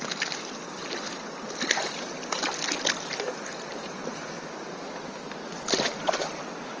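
Steady rush of river water. A few short, sharp sounds cut through it, clustered around one and a half to two and a half seconds in and again around five and a half seconds in.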